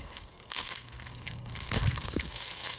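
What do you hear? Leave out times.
Plastic bubble-wrap mailer crinkling and crackling as it is slit open with a small cutter and handled.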